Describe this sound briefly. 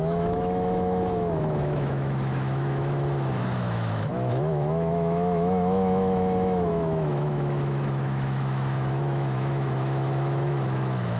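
Polaris RZR side-by-side's engine running under way on a dirt trail, its pitch rising and falling several times as the throttle is opened and eased off.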